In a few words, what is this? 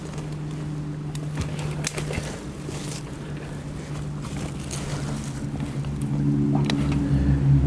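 engine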